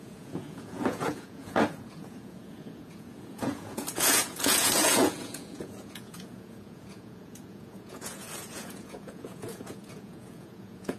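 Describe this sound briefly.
A cardboard shoebox being opened: a single sharp knock.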